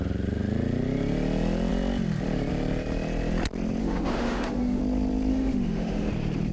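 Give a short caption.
Kawasaki Ninja 400's parallel-twin engine heard from on board while riding.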